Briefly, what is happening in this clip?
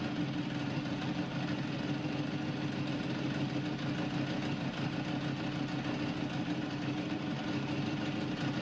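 Ducati Desmosedici RR's V4 engine idling steadily just after being started, with three short throttle blips that rise and fall in pitch.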